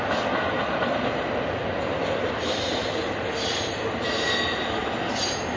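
Double-stack container freight train rolling past with a steady rumble of wheels on rail. From about halfway through, high-pitched wheel squeals come and go.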